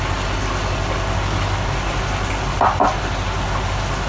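A bowl set down on a stone countertop: two short knocks close together about two and a half seconds in, over a steady low hum.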